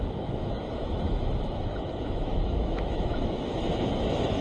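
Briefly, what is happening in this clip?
Ocean surf breaking and washing over a rock ledge.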